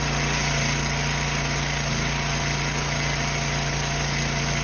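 Log splitter's small engine running steadily at idle, faint and even.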